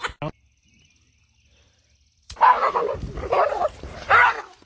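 A short burst of laughter trails off, then after about two seconds of near silence an animal calls loudly several times in quick succession.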